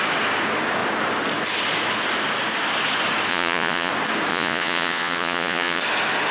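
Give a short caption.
Steady, loud din of ice hockey play in an indoor rink: skates scraping across the ice and the hall's echoing noise, with a few faint clicks of sticks and puck.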